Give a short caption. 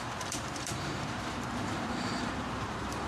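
A handheld utility lighter clicking as its trigger is pulled to light gel fire starter under lump charcoal.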